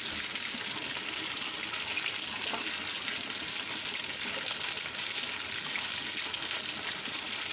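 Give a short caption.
Kitchen tap running steadily, the stream splashing into a plastic colander and over hard-boiled eggs being peeled in a stainless steel sink, with a few light knocks of the eggs and shells being handled.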